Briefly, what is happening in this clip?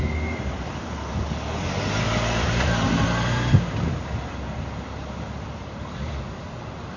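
Road traffic: a car drives past.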